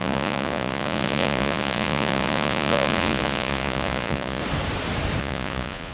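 Rough sea surf breaking and washing against a rocky shore, a steady rush of water mixed with wind buffeting the microphone. The sound fades out just before the end.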